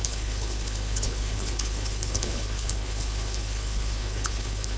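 A computer keyboard being typed on: a scattered run of light, quick keystrokes over a steady low hum.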